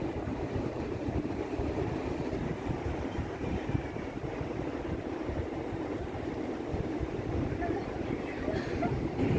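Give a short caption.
Wind buffeting the microphone at height, over a steady rush of surf breaking on the rocks below. Indistinct voices mix in.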